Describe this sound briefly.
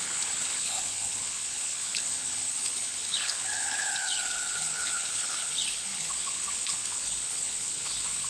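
Farmyard chickens: a rooster crowing a few times, drawn-out falling calls, over a steady high-pitched hiss.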